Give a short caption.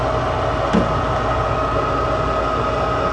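Lennox 80% gas furnace's draft inducer motor running with a steady hum and whine before the burners light.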